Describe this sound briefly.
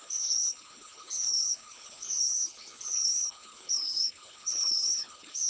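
Sooty-headed bulbul nestlings begging at the nest.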